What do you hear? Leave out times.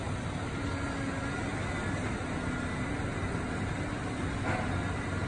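Heavy diesel excavator running steadily as it clears rubble, amid street traffic noise.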